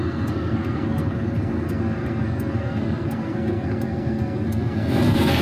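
Steady low rumble of a car, heard from inside the cabin, with a faint steady hum. The noise grows louder about four and a half seconds in.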